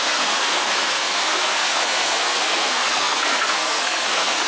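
Small stream water spilling over a foot-high rock drop: a steady rushing splash of falling water.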